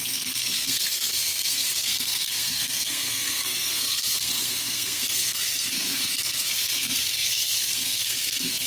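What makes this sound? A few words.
faucet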